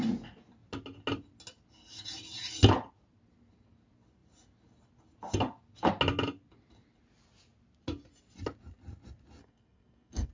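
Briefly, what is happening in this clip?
Handling noise: irregular rubbing and scraping with a few sharp knocks.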